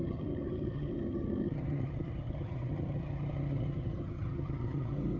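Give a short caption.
KTM EXC dirt bike's four-stroke single-cylinder engine running loud from on board the bike, the throttle rising and easing as it rides along a trail.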